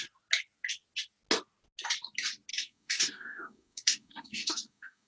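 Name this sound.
vegetable peeler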